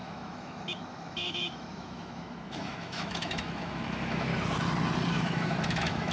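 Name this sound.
tractor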